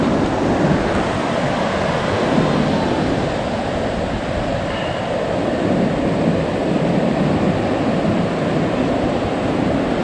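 Pacific surf breaking and washing up a sandy beach in a steady rush, with wind buffeting the microphone. The sound drops out for an instant near the end.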